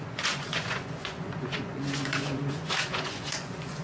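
Paper record sleeve rustling and crinkling as a vinyl LP is handled and slid out, in about half a dozen short, sharp rustles.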